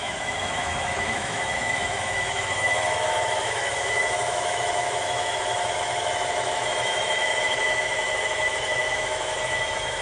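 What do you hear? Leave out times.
Electric motor driving a belt-driven LPG transfer pump, running steadily with a constant whine over a low hum.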